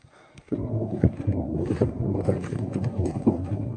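Footsteps and rubbing, knocking handling noise close to a phone's microphone, starting about a second in: a muffled rumble broken by a few sharp knocks.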